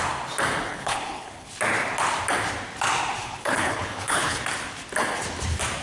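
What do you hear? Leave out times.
Table tennis rally.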